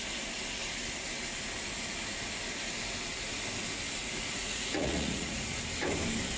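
A gas cutting torch hisses steadily. From about four and a half seconds in come three sharp knocks roughly a second apart, each ringing briefly.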